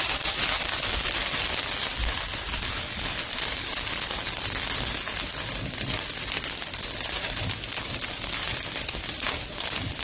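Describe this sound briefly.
Dosa batter sizzling on a hot cast-iron pan: a steady hiss with many tiny crackles, slowly growing quieter.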